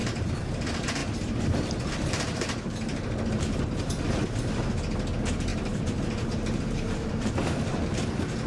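Double-decker bus driving, heard from inside on the upper deck: steady engine and road noise, with the body and fittings rattling and clicking as it runs over the road.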